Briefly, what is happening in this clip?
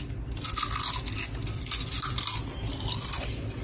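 Crisp beetroot chips crunching and crackling in irregular bursts of small snaps.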